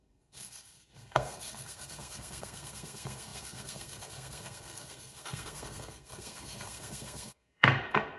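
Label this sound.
kitchen utensils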